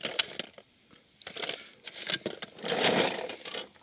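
Carrots tipped from a glass dish into a cast-iron camp Dutch oven full of vegetables: scattered clicks and scrapes, then a rush of carrots tumbling in about three seconds in.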